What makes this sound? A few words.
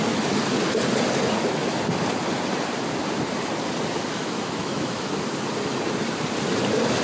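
ocean waves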